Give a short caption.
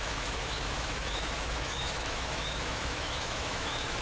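Steady rain falling, an even patter with no change in strength.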